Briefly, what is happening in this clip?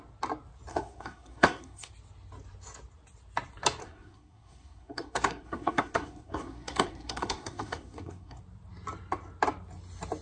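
Small screws being started and driven into a metal plate with a screwdriver: irregular light clicks and taps of the tool and the metal parts.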